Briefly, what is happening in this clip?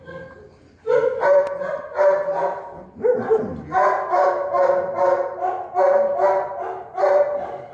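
A dog barking repeatedly in bouts of several quick barks with short pauses between.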